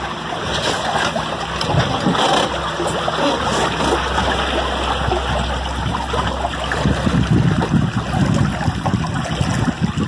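Water rushing and splashing along the hulls of a home-made trimaran under sail, with irregular low rumbles in the second half.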